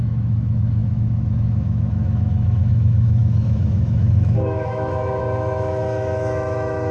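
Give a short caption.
A double-stack intermodal freight train rolling past, wheels clacking over the rails.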